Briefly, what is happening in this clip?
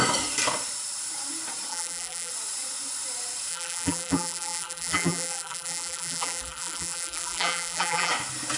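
Kitchen faucet running steadily into a sink while dishes are washed by hand, with scattered clinks and knocks of plates, pans, glasses and mugs being handled, in small clusters.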